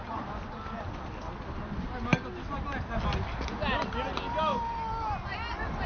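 Scattered voices of players and spectators calling out across a youth baseball field, with one longer drawn-out call near the end. A single sharp knock comes about two and a half seconds in.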